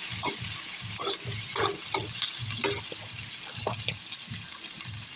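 Chopped sawi stems sizzling as they stir-fry in a wok, with a metal spatula scraping and clicking against the pan a couple of times a second.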